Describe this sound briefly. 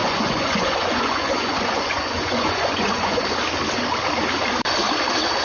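Stream water flowing and trickling steadily.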